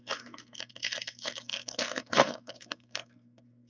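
Foil wrapper of a trading-card pack being torn open and crinkled by hand: a quick, irregular run of crackles and rips, the loudest about two and a half seconds in.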